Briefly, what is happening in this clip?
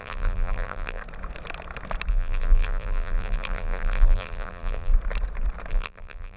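Rockrider 9.1 mountain bike running fast down a wet dirt and gravel track: a steady crackling hiss of tyres over wet grit, with dense clicks and rattles as the bike jolts over stones. Wind buffets the microphone in gusts throughout.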